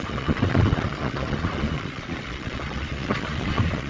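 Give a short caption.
A moving road vehicle's engine and tyre noise, heard at an open side window, with wind buffeting the microphone.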